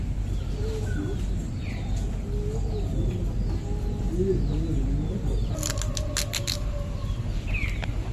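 Birds chirping now and then with short, quick calls, over a faint background. About five and a half seconds in comes a quick run of about six sharp clicks, the loudest sound here.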